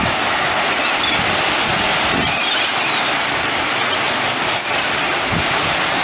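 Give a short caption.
Ocean surf breaking and washing steadily, with short high calls of gulls scattered throughout.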